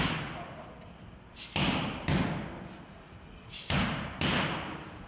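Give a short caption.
Boxing gloves smacking a trainer's focus mitts in four one-two combinations.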